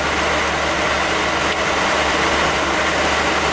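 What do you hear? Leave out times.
Steady in-flight noise inside a Boeing 737-300 at cruise: a constant rush of airflow over a low, even hum from its CFM56 turbofan engines.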